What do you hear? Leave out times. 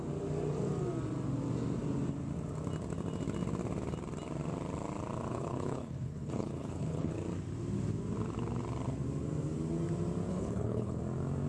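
A stream of sportbike engines passing one after another, riders revving and accelerating through the gears, so that many overlapping engine notes climb and fall as each bike goes by.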